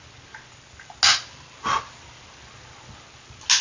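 A sharp puff of breath blowing out a candle flame about a second in, then a short sharp click near the end as a utility lighter is sparked in the rising smoke, the flame jumping down to relight the wick.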